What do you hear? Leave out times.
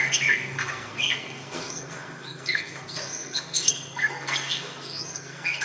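Caged male red-whiskered bulbul singing during its wing-spreading courtship display: a busy, unbroken stream of short chirps and quick rising-and-falling whistled notes, with occasional clicks.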